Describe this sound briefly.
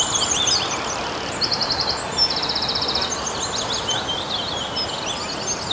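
Several birds singing and calling outdoors: fast high trills and short chirps follow one another without pause, over a steady background hiss.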